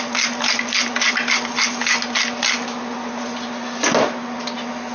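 Pepper being dispensed into a bowl of pineapple glaze: quick, even rasping strokes, about six a second, that stop a little under three seconds in. A single knock follows about four seconds in, over a steady low hum.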